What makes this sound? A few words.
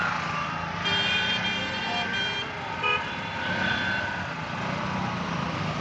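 traffic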